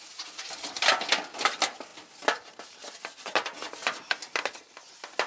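Dustpan brush scrubbing across a dryer's sheet-metal rear panel and its vent slots in quick, irregular strokes, sweeping off dust and hair.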